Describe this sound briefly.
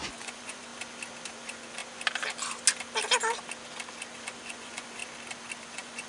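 3D-printed grasshopper-escapement pendulum clock, printed in PLA+, running and ticking in a steady, regular rhythm of clicks. A few louder clicks and knocks are mixed in.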